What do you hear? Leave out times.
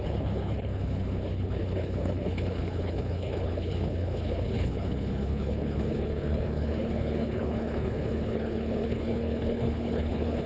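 Can-Am Outlander 1000 ATV's Rotax V-twin engine running steadily under way.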